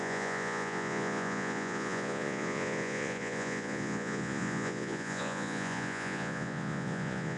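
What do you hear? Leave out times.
Pontiac GTO V8 heard from inside the cabin: it cruises steadily.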